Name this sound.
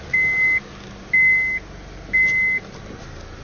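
car chime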